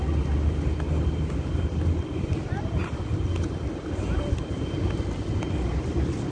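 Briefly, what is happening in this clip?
Outdoor street ambience: distant road traffic over a steady, uneven low rumble.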